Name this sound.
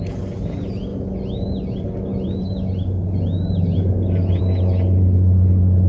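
bird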